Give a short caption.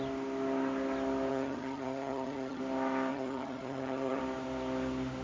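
Approaching Union Pacific freight train, led by SD70ACe diesel locomotives, sounding its air horn in long steady blasts.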